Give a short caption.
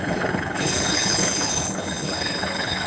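GE CC201 diesel-electric locomotive's V8 diesel engine running hard under load as the train accelerates away from a station, with steady wheel-on-rail running noise, growing slightly louder.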